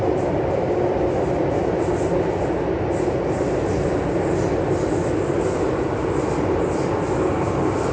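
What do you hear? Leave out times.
Inside a Hong Kong MTR M-Train electric multiple unit running through the tunnel: a steady loud rumble of wheels on rail and running gear.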